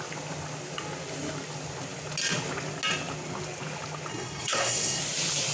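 A spoon stirring curry simmering in an aluminium pot on a gas burner, knocking sharply against the pot twice about halfway through. A louder steady hiss comes in near the end.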